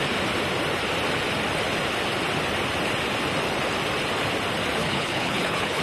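Water from a full, overflowing reservoir pouring over a low spillway wall and rushing through the shallow channel below: a steady, even rush of water.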